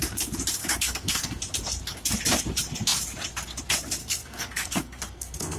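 Rapid, irregular splashing and slapping of water and fish around a pole-and-line fishing boat's stern. About five seconds in, a steady droning hum with several tones comes in.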